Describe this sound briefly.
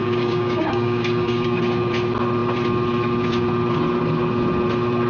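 Someone chewing crispy fried pork belly, with a few short crunches, over a steady machine hum.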